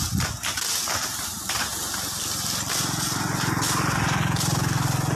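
Tall grass stalks rustling and snapping as they are cut and cleared by hand. From about two and a half seconds in, a low engine hum joins and grows louder.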